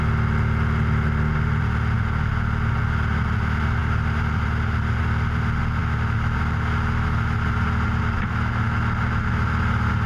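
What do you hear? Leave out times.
Luscombe light aircraft's piston engine and propeller running steadily at takeoff power through the ground roll and climb-out.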